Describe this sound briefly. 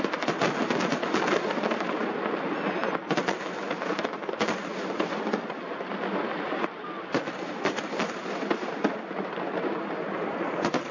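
Fireworks display: a dense, unbroken crackle with frequent sharp bangs of shells bursting.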